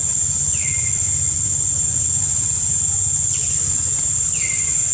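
Steady high-pitched insect drone, like crickets or cicadas, over a low rumble, with short falling chirps about a second in and again near the end.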